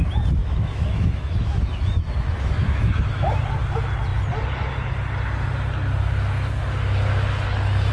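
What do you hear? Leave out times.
A dog giving short high yips and whines over uneven low rumbling.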